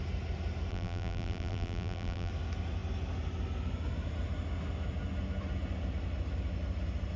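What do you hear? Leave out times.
Hyundai Smart 210 crawler excavator's diesel engine running steadily under load while it digs and loads a dump truck.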